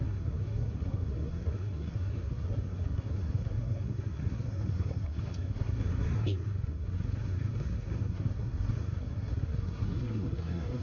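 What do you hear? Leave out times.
Honda CB150X single-cylinder engine running steadily as the motorcycle is ridden along.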